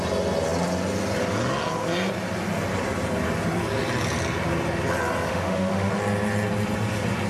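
Several vintage pre-war racing cars' engines accelerating through a hairpin bend, one after another, their engine notes overlapping and each rising and falling in pitch.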